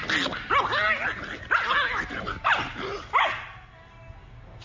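Small white chihuahua barking and yapping angrily: about six short yelps that rise and fall in pitch over the first three and a half seconds.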